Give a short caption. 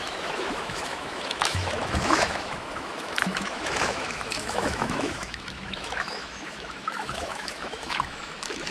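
Fast-flowing river water rushing and lapping around a kayak's hull, broken by irregular splashes from paddle strokes.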